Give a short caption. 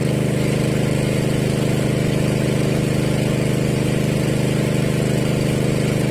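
Small engine running steadily at constant speed, driving the pump that pushes water down a bore well to flush out the mud.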